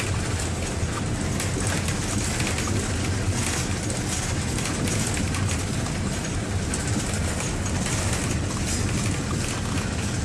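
Steady low rumble of a minibus in motion, heard from inside the cabin: engine and road noise with no change in pace.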